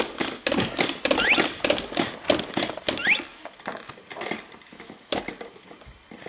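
Plastic toys on a baby jumper's tray clicking and rattling in quick succession, with a few short rising squeaks. The clatter thins out to occasional clicks about halfway through.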